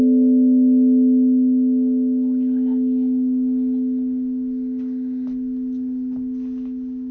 SBG, Iglesia - El Campaner de St. Bartomeu
Josep 'Pepet' Baulenas, campaner de Sant Bartomeu durante casi cincuenta años, regresa al campanario para tratar de reproducir algunos de los repiques tradicionales.
1 August, 10:00